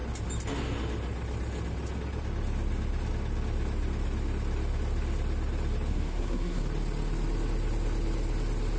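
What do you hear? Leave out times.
Zetor 7011 tractor's four-cylinder diesel engine running under way, heard from inside the cab.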